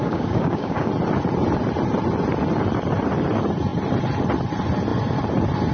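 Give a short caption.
Motorcycle running at riding speed, its engine rumble mixed with heavy wind noise buffeting the microphone.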